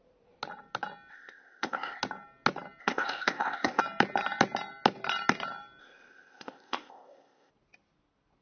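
Small hammer tapping a metal ferrule onto a knife's tang, about four strikes a second for some five seconds, each with a bright metallic ring from the blade, then three last taps near the end.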